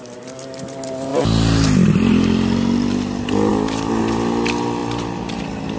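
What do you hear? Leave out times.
Motor vehicle engines running and revving, their pitch rising and falling.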